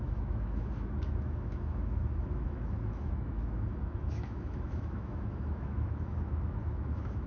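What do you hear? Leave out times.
Steady low rumble of distant city traffic, with a few faint light clicks.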